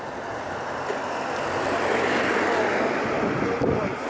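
Road traffic noise: a passing vehicle's tyre and engine hiss swells to a peak about two and a half seconds in, then eases off. A short knock comes just before the end.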